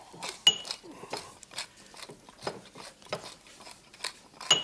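A large hand-turned pepper mill being twisted, grinding with an irregular crunching and clicking. Two short ringing clinks of crockery, about half a second in and near the end.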